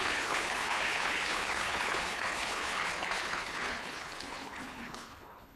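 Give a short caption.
Audience applauding.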